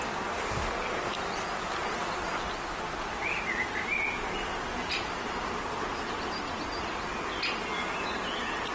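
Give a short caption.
Wild honeybee colony in a hollow tree trunk: a steady, faint hum of many bees flying in and out of the nest entrance.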